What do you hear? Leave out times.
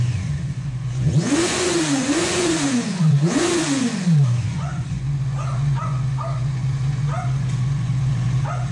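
Kawasaki Z1000's inline-four engine through a carbon-fibre Yoshimura R77 slip-on exhaust, idling steadily while the stationary bike is free-revved. First come several short throttle blips.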